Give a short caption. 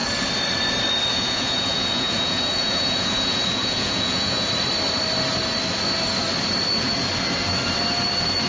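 Vickers Vanguard airliner's Rolls-Royce Tyne turboprop engines running on a ground run: a steady roar with a strong high-pitched whine, and fainter tones that slowly climb in pitch.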